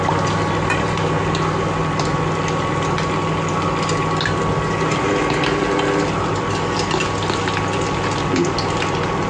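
Batter fritters of panikoorka leaves deep-frying in hot oil in a steel pan: a steady bubbling sizzle with many small crackles. A perforated steel spoon moves through the oil, with a few louder clicks, over a steady thin tone and low hum.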